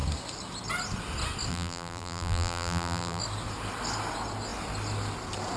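Wind buffeting the microphone of a camera riding on a moving bicycle, an uneven low rumble that swells and dips, with faint road noise from the rolling bike.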